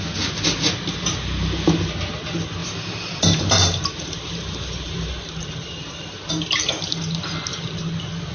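Wet cloth being pressed and smoothed into an idli steamer plate, squelching and dripping water, with many small clicks and one sharp knock about three and a half seconds in.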